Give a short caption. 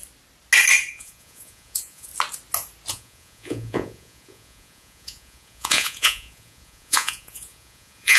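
Small plastic slime pots being opened and handled and slime pulled out by hand: scattered short clicks, snaps and squelches with quiet gaps between.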